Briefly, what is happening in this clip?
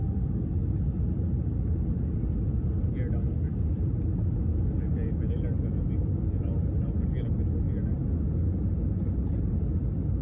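Airbus A320 cabin noise: a steady, low-heavy rush of jet engines and airflow heard from a window seat.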